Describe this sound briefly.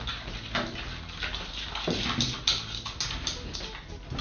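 Glue-and-borax slime being stirred with plastic spatulas in glass bowls: irregular wet squelches with the clicks and scrapes of the spatulas against the glass.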